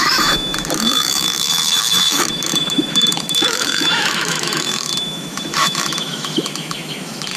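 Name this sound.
fishing reel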